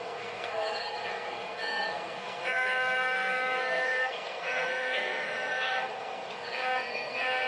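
Lionel LionChief RS3 diesel model locomotive running on O gauge track, its onboard sound blowing the horn about a third of the way in. The horn goes long, long, short, long: the grade-crossing signal.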